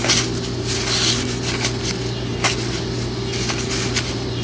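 Cardboard baseball cards being handled by hand: a handful of soft slides and flicks as cards are moved through the stack, over a steady low hum.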